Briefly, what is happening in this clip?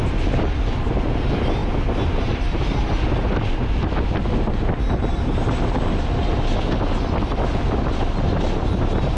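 Steady rumble of road and wind noise from a Nissan 300ZX being driven at a constant pace.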